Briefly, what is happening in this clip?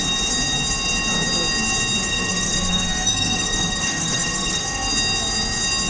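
Council chamber division bells ringing without a break, the signal calling councillors to take their places for a recorded vote.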